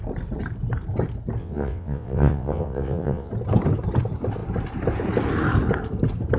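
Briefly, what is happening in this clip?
A horse's hooves clip-clopping on a paved road as it pulls a wooden cart. The cart rattles and its wheels rumble.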